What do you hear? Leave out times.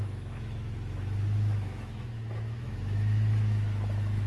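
Jeep Wrangler engine running at low crawling speed, its pitch rising and falling as the throttle is worked over rocks.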